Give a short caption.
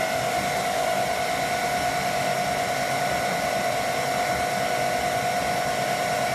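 Mori Seiki SL3 CNC lathe's spindle, driven by its new spindle drive and motor, running at constant speed with a steady whine.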